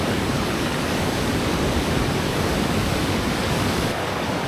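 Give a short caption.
The Deschutes River in spring flood rushing over rapids: a loud, steady rush of whitewater.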